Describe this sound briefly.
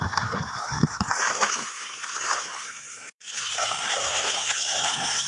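Water splashing from a child's kicking legs in a shallow, flowing mountain stream, in irregular splashes over running water.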